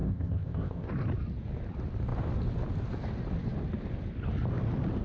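Wind rushing over the camera's microphone while riding downhill at speed, with the swishing hiss of sliding through deep powder snow, swelling with each turn about once a second.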